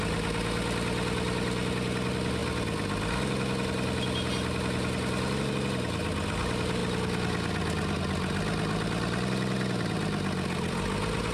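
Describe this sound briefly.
Mitsubishi Fuso truck's diesel engine running at idle.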